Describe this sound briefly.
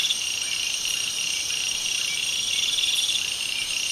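Night chorus of calling animals.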